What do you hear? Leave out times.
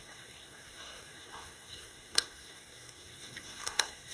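A dog chewing and biting into a raw rabbit carcass: faint, irregular wet crunches and bites.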